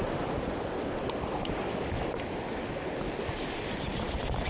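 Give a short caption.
Rushing river water and wind on the microphone throughout.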